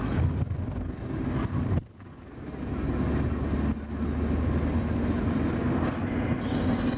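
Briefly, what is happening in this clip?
Car engine and road noise heard from inside the cabin while driving, a steady low drone. The sound drops off sharply several times and builds back up, as the engine does with gear changes.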